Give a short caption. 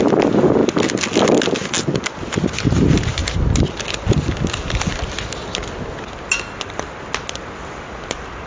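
Woodland camp ambience.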